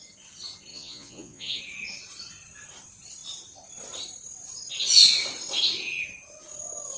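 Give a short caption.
Outdoor birds chirping in quick repeated phrases over a steady high-pitched buzz.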